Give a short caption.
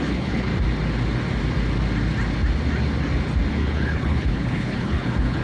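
Fire truck's diesel engine running steadily with a low rumble, with wind buffeting the microphone.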